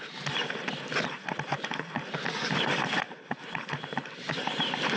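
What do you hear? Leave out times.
Skis carving and scraping over firm snow through a run of turns, with many sharp knocks and rattles, picked up by a camera mounted on the skier's backpack.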